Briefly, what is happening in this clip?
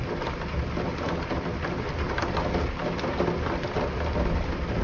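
Steady rain falling, with many close drops pattering sharply, over a low rumble of distant thunder that swells and fades. A faint steady hum runs underneath.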